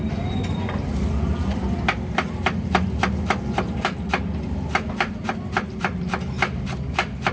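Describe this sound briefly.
A large knife rapidly chopping spring onions on a wooden cutting board.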